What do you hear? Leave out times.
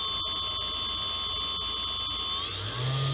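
Blower fan of a 3D-printed ventilator, driven by an N2830 brushless motor, whining as it cycles speed.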